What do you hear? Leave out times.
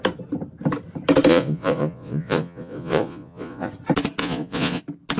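Sharp clicks of a pneumatic brad nailer firing into pine boards, in single shots and quick runs. Between them come knocks and rubbing as the wood pieces are handled and clamped.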